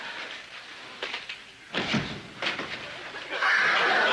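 Studio audience laughter dies away. After a short sound about two seconds in, the audience breaks into loud laughter again near the end.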